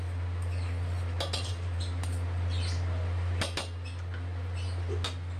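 Steel spoon clinking and scraping against a stainless-steel pot while milk is stirred to set curd, with a few sharp clinks scattered through. Underneath is a steady low hum.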